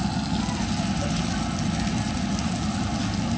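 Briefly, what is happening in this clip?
Steady low rumble of a tabletop Korean barbecue grill's ventilation with a faint crackle of meat sizzling on the grill plate.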